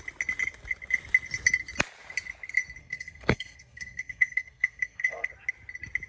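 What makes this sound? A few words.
dog bell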